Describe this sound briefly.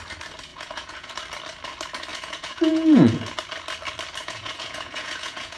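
Front-loading washing machine on a delicates cycle: water and wet clothes sloshing and rattling in the turning drum.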